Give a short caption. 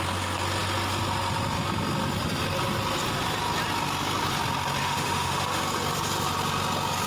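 JCB 3DX backhoe loader's diesel engine running steadily as the front loader bucket lifts and pushes mud, a thin steady whine sitting above the low engine note.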